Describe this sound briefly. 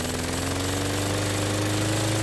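Small single-cylinder lawn mower engine running on gasoline vapor drawn through a hose from a jar bubbler vaporizer.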